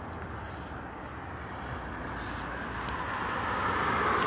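Outdoor traffic noise, a vehicle approaching: an even rushing sound that grows steadily louder over the second half.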